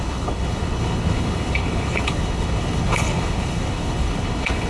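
A few faint, sharp clicks and taps, the loudest near the end, over a low steady rumble.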